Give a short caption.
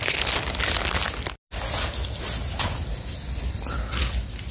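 Nylon net shrimp trap rustling and crackling as it is lifted and shaken over a bucket.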